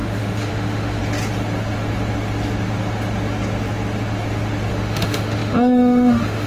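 Small plastic toy-stroller parts handled and fitted together by hand, giving a few faint clicks over a steady low hum. About five and a half seconds in, a short hummed voice sound is heard, held on one pitch.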